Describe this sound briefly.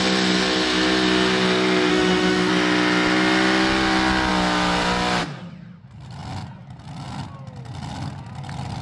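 Multi-engine heavy modified pulling tractor at full throttle under load.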